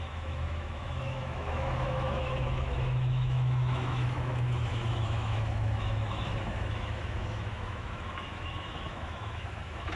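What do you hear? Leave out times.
Axial SCX10 II radio-controlled rock crawler's electric motor and gear drivetrain whining faintly, the pitch rising and falling with throttle as it crawls, under a loud, uneven low rumble.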